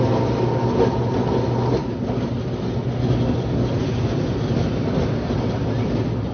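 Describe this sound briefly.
Kolkata electric tramcar running along street track, heard from the driver's cab: a steady hum over the rumble of wheels on the rails.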